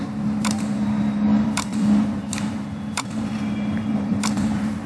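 Computer mouse clicking five times, single sharp clicks about a second apart, over a steady low hum.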